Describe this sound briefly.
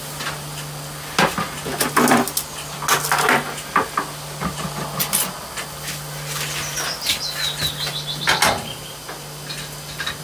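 Off-camera kitchen handling.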